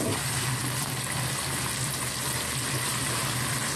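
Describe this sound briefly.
Minced chicken frying in hot oil in a pan, a steady sizzle, with a few faint scrapes of a silicone spatula stirring it.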